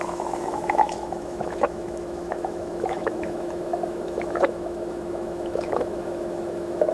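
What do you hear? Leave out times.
Fizzy ginger ale sipped and swallowed close to the microphone.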